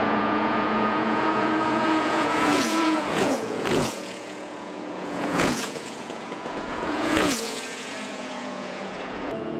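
A group of classic sports-prototype race cars passing at full throttle one after another, about five in a row. Each engine note drops in pitch as the car goes by.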